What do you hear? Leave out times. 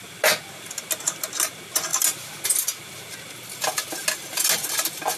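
Scattered sharp metallic clicks and clinks, some with a brief ring, as a cast-iron Dutch oven is set down in a steel fire drum and hot charcoal briquettes are laid on its lid with metal tongs.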